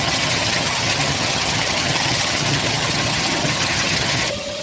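Steady rush of water flowing down a rain-swollen creek or trailside runoff. It cuts off suddenly near the end, leaving a quieter background with a few clicks.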